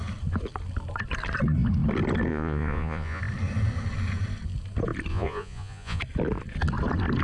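Muffled underwater noise picked up through a camera housing: water rushing and gurgling past the camera as a freediver kicks with long fins, with a steady low rumble and scattered clicks and knocks.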